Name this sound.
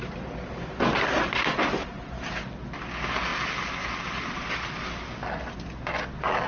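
pouring cereal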